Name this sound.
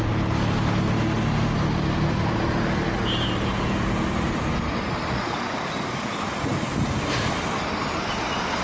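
traffic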